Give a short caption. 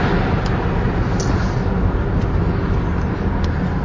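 Road traffic: vehicle engines and tyres going by with a steady low rumble.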